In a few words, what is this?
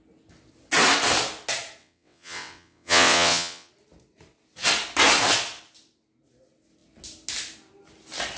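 packing tape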